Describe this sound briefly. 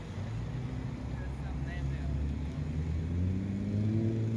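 Road traffic.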